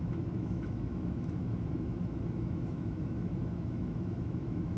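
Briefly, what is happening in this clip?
Steady low rumble inside the cabin of a Boeing 737-900ER airliner in flight on approach: engine and airflow noise, unchanging throughout.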